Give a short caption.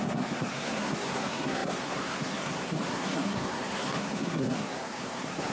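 Wind buffeting the microphone over the rush of waves along a sailboat under sail in about 23 knots of wind; a steady noisy wash with gusts rising and falling.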